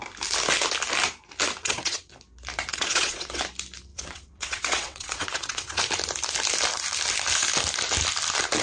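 Foil inner bag of a blind-box figure crinkling and crumpling as hands squeeze and work it open. It comes in short spells with brief pauses at first, then runs almost without a break from about halfway through.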